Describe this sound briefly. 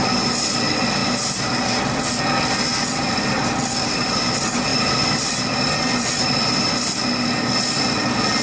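DoAll vertical metal-cutting bandsaw cutting a curved profile through a metal plate. It runs steadily, with a constant whine and a regular fast ticking over the cutting noise.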